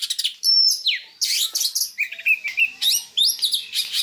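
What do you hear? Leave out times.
Oriental magpie-robin (kacer) singing in breeding condition: a fast, varied, unbroken run of sharp rising whistled notes.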